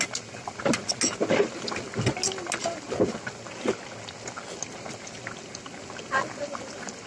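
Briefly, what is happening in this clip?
Catfish and coconut milk simmering in a stainless steel pot.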